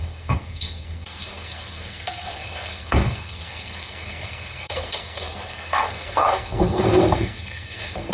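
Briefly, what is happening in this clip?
Spaghetti being tossed and stirred in a creamy sauce in a non-stick frying pan: a run of soft, irregular scrapes of the utensil and noodles against the pan over a faint sizzle.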